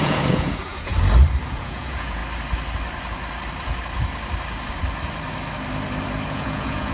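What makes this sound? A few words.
car engine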